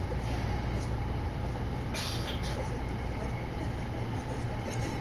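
Tokyo Metro Yurakucho Line subway train running between stations, heard from inside the car: a steady low rumble of wheels on rail. About two seconds in there is a brief hiss lasting half a second.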